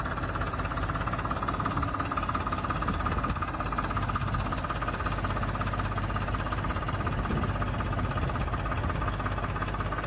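Farmtrac 60 tractor's diesel engine running steadily.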